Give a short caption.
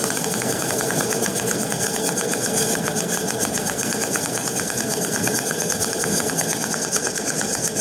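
MIG welding arc in globular transfer, the wire feed left at the short-circuit setting and the voltage raised to around 24.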